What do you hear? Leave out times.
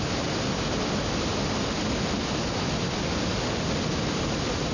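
Waterfall in flood, swollen far above its usual flow: a steady, loud rush of white water pouring over rocks.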